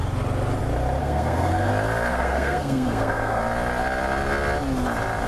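Yamaha R15 V3's single-cylinder engine pulling away and accelerating. Its pitch climbs, drops sharply about two and a half seconds in and again about four and a half seconds in as it shifts up through the gears.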